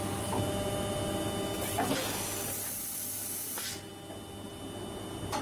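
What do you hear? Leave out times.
Injection moulding machine running through a moulding cycle with the mould closed: a steady machine hum with several held tones.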